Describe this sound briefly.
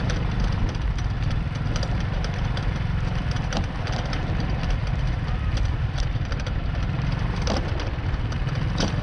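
Ride noise from a bike on a rough, unpaved dirt road: a steady low rumble with constant rattling clicks and crackles from the jolting over bumps.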